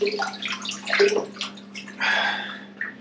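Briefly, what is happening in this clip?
Hands being washed under a running kitchen tap: irregular splashing and dripping of water in the sink, over a steady low hum.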